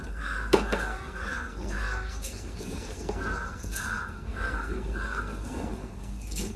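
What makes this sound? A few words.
crow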